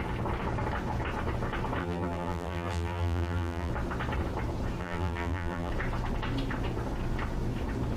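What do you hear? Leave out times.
Seafood soybean-paste stew faintly bubbling in its earthenware pot: a dense, irregular patter of small pops and crackles, over a steady low hum.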